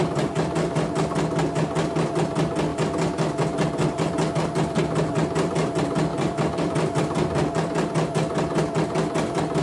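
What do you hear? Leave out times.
CNY computerized embroidery machine stitching at speed.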